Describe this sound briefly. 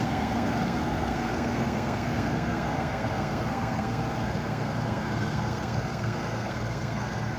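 Bizon Z056 combine harvester running steadily under load while cutting grain, its diesel engine and threshing machinery making a dense, continuous mechanical noise.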